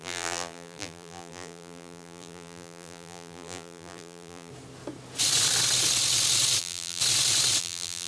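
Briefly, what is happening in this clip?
Lego pneumatic inline-12 engine running fast, a steady hiss of compressed air with a quick, even clatter of its pistons and valves.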